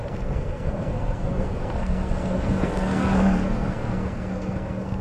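Motor scooter being ridden, its engine humming under a constant rush of wind noise on the microphone. A steady engine tone comes in about two seconds in, and the sound swells briefly around the middle.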